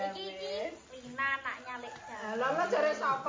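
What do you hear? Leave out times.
People's voices talking and laughing excitedly.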